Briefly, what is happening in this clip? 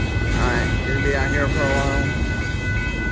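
Union Pacific mixed freight train of autorack cars rolling through a grade crossing: a steady low rumble of wheels on rail with occasional clanks. The crossing's warning bell rings steadily over it.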